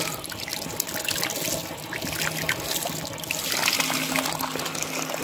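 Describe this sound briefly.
Dirty water pouring steadily out of the threaded outlet fitting of an old gas water-heater tank, splashing over a hand and onto the ground: sediment and gunk being flushed out of the tank.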